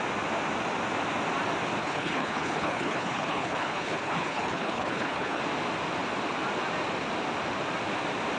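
Fast mountain stream rushing over boulders in a steady whitewater roar.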